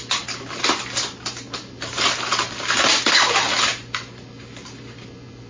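Plastic wrapper of an Oreo cookie package being torn open and crinkled: a run of sharp crackles and rustling, loudest in the middle, that stops about three and a half seconds in.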